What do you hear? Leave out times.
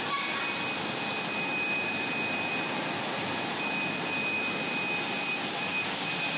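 Vegetable and fruit bubble washing machine running: a steady, loud mechanical noise with a thin high whine running through it.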